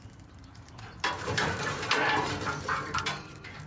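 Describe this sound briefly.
Glowing charcoal in a wood-fired braai grill's firebox being raked with a metal poker.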